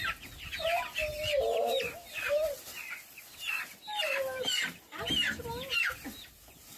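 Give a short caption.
Young chickens peeping, a steady run of short, overlapping falling chirps.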